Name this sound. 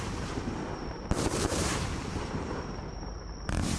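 fireworks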